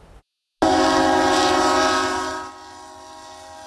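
Freight locomotive horn sounding at a road grade crossing, the warning that crossing quiet zones are meant to remove. A loud chord of several steady tones starts about half a second in and fades away near the end.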